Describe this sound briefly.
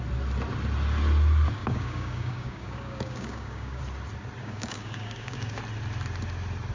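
Hands handling and turning a cardboard smartphone box, fingers rubbing and scraping its surface with light crinkling and scattered clicks.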